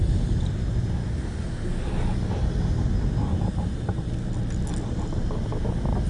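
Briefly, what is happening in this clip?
Fishing boat's engines running with a steady low rumble.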